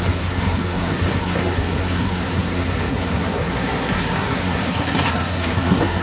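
Fishing boat's engine idling with a steady low hum. A couple of knocks come near the end.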